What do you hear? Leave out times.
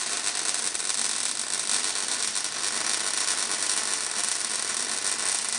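MIG welder arc on steel crackling steadily, a fast, dense sputter without a break while a weld bead is run.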